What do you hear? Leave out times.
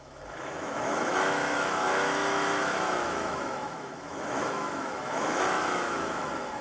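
BMW X6 M50d's 3.0-litre tri-turbo straight-six diesel, set in Sport mode, revved while standing in Park/Neutral: about eight rev blips rising and falling.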